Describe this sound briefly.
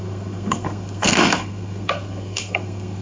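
Philips portable record player with an automatic record changer running its change cycle after being switched to start: a steady low motor hum under a string of mechanical clicks and clunks.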